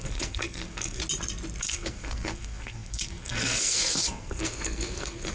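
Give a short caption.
Close-miked eating of chow mein noodles: chewing, with sharp clicks and scrapes of a metal fork on the plate and a few short, louder noisy bursts.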